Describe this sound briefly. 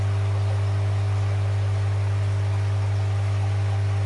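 Steady, loud low hum of aquarium equipment, unchanging throughout, over a faint hiss of bubbling from an airstone.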